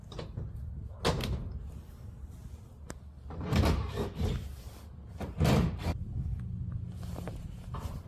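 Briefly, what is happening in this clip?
Clunks and bangs from an old garage door being taken apart from inside.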